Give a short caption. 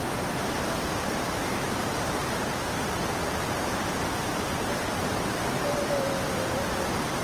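Loud, steady rushing noise with no speech.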